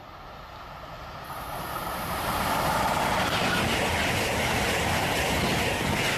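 A train approaching and running through the station: a rushing, rumbling noise that builds over about three seconds and then stays loud.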